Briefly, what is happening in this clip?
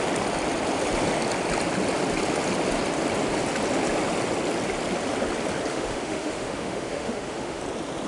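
Steady rush of the Goat River running over a rocky bed, slowly fading.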